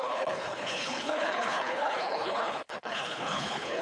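Indistinct voices of players and spectators echoing in a large indoor gym, with a basketball bouncing on the court.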